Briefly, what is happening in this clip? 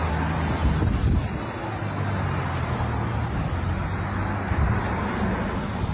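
Steady road traffic noise.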